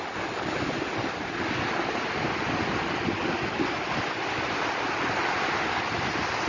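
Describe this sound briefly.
Ocean surf: waves breaking and washing up a sandy beach in a steady rushing hiss that swells and eases as each wave comes in.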